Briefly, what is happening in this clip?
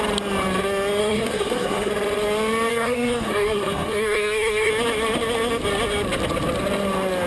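Onboard sound of a KZ shifter kart's Maxter 125cc two-stroke engine at racing speed, its pitch climbing and dropping back sharply at gear changes.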